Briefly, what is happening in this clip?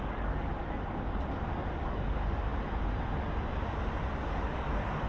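Steady road traffic on a city street.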